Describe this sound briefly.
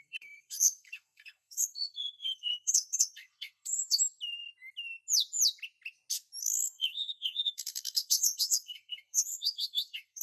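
Male tledekan gunung, a caged blue flycatcher, singing continuously: a rich, varied run of clear whistles, trills and quick chirps, phrase after phrase with only short gaps.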